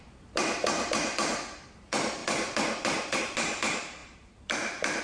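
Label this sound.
ratchet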